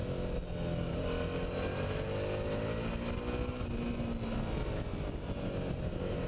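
Suzuki V-Strom 650's 645 cc V-twin engine pulling under way in second gear. The note holds fairly steady, climbs a little and then drops back about four and a half seconds in.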